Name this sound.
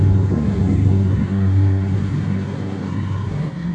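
rumble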